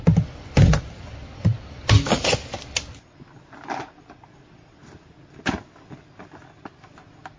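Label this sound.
impacts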